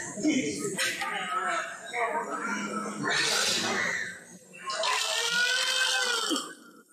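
A man's voice crying and wailing, with a long drawn-out wail about four and a half to six and a half seconds in.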